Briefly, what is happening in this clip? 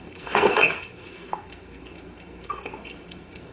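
Utensils and dishes knocking and clinking.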